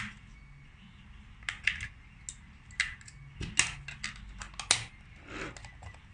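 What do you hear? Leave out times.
AA batteries being pressed into a small plastic battery compartment: a string of separate sharp clicks and knocks of batteries against the spring contacts and plastic case.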